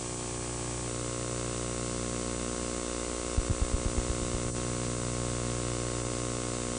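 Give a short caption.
Steady electrical hum with a light hiss from an analog videotape's audio track.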